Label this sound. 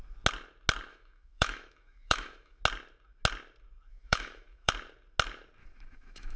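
pistol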